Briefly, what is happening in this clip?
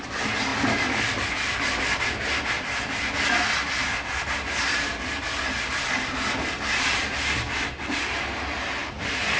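A rubber-gloved hand wiping and scrubbing a toilet seat wet with disinfectant spray.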